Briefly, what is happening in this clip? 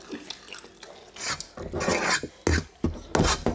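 Close-miked eating sounds.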